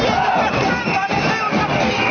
Soundscapes > Urban
Manifestation in Brussels / Nous allons défendre notre classe sociale
13 th of February 2025, Brussels : national manifestation / demonstration for public services and purchasing power 13 février 2025, Bruxelles : manifestation / grève nationale pour les services publics et le pouvoir d'achat Recorded with Microphone = Sanken CMS-50 (MS) decoded in STEREO Recorder = Sound Devices MixPre 3 I REF = 25_02_13_12_57
antifascist, brussels, strike